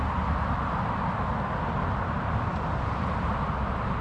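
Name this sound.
road traffic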